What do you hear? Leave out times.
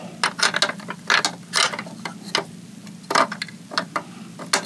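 Small plastic toy pieces clicking and clattering against a plastic toy ice cream truck as a hand picks them up and sets them down: a string of irregular light clicks and knocks.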